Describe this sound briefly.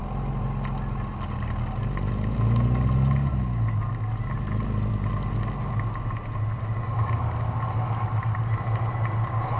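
Road traffic heard through a camera fixed to the outside of a car: a steady low engine hum.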